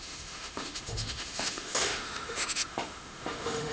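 Small cardboard box being opened by hand: scratchy rustling of cardboard flaps and paper, with small clicks and a sharp knock about two seconds in.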